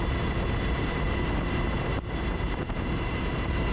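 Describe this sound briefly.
UH-60 Black Hawk helicopter in cruising flight, heard inside the cabin: its twin turboshaft engines and rotor make a loud, steady din with a steady high-pitched whine running through it.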